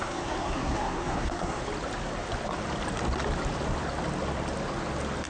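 Cream heating in a cast-iron pot set in the embers of a wood fire: a steady hiss with scattered crackles and pops, the sharpest about one and a half seconds in and near the end.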